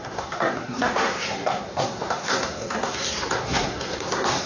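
Table tennis rally: the ball clicks sharply off the paddles and the table in a quick series of hits and bounces.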